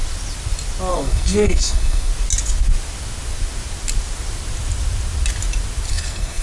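Handling noise from a handheld camera, with a low rumble on the microphone and scattered light clicks and knocks. A short voice sound falling in pitch comes about a second in.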